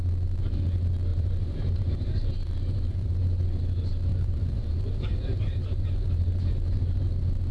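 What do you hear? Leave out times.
Passenger ferry's engines running at a steady cruise, a constant low drone with a haze of water and wind noise over it.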